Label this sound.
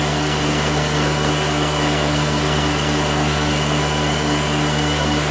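tractor engine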